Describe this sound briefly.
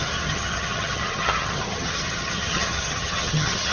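Cubed beef frying in a hot pot with onions and peppers: a loud steady sizzle.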